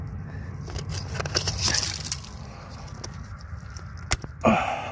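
Fingers scraping and prying at crumbly fossil-bearing rock to work loose a stuck horn coral, loose fragments crackling and grating, with a sharp click about four seconds in and a brief louder rustle near the end.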